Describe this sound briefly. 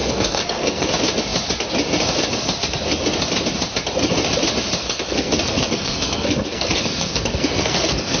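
Diesel-hauled intercity passenger train passing close by: the locomotive and a long line of coaches run past with a loud, steady clatter of wheels on rails.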